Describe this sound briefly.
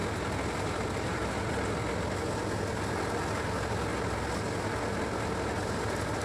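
Tractor-driven drum paddy thresher running steadily as rice stalks are fed through it, the engine and threshing drum making one continuous, even mechanical drone.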